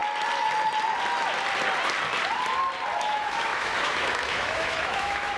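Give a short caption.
Audience applauding.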